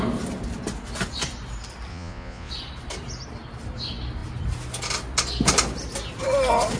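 Craftsman lawn tractor being heaved over onto its side: scattered knocks and rattles from the machine, with a louder clunk near the end as it tips over.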